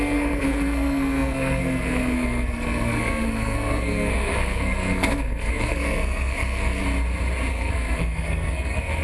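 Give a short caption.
Porsche GT3 Cup race car's flat-six engine heard from inside the cockpit. It runs at fairly steady revs, with slow rises and falls in pitch and a few abrupt steps up and down.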